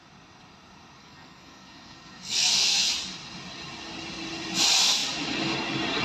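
Freightliner Class 66 diesel locomotive approaching with a freight train, its engine and wheel noise growing steadily louder. Two short, loud bursts of hiss cut through, about two and a half seconds in and again about four and a half seconds in.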